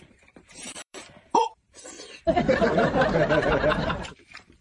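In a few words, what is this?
slurping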